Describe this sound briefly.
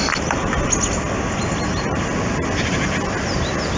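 Small forest birds calling faintly in short, scattered chips and twitters.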